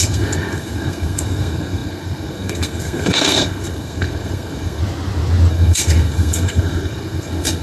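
Plastic model-kit sprue being handled and cut with small jeweler's side cutters: a few sharp plastic clicks and snaps, the loudest a short crackle about three seconds in.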